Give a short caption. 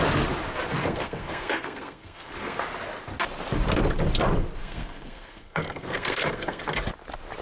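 Wooden hut door being pulled shut and fastened: scraping and knocking of wood.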